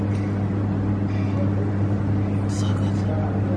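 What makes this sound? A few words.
hum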